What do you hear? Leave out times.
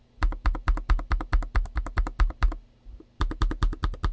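Typing on a NuPhy Air96 low-profile mechanical keyboard with Gateron x NuPhy Wisteria switches and nSA PBT keycaps.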